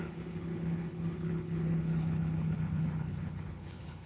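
A quiet, steady low hum inside a car's cabin, easing off near the end.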